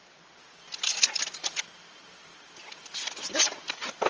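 Crisp plastic rustling and clicking as a packet of clear photopolymer stamps is handled and a clear stamp is taken off its plastic backing sheet. The sounds come in two short bouts, one about a second in and one near the end.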